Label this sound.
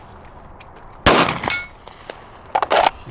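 pistol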